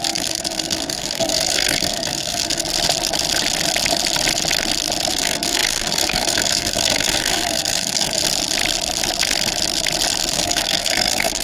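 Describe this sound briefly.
Steady running noise of a ride along a gravel track, with tyres crunching over the stones and a continuous hiss and rattle picked up through the handlebars.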